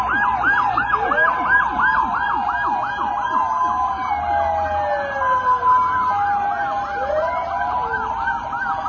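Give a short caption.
Several emergency-vehicle sirens sounding at once as the vehicles pass.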